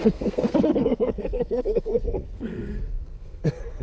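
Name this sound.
ice breaking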